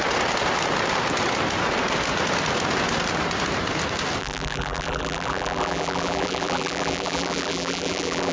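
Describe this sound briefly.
Large fire crackling and popping in rapid, dense bursts.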